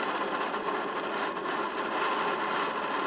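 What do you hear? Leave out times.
A small electric motor running close to the microphone, buzzing with a crackly whine.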